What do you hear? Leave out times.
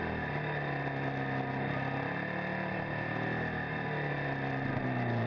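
Motorcycle engine heard from a camera mounted on the bike, its pitch rising and falling again and again as the rider accelerates and eases off through bends, over a steady rush of wind.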